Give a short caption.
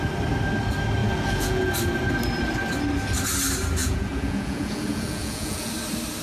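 Sydney Trains Tangara double-deck electric train running past the platform: a steady rumble of wheels on rail with a faint steady whine and a few sharp clicks, slowly fading.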